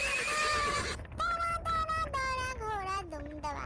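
Horse whinnying: a rough, quavering high call in the first second, then a longer call that falls in pitch.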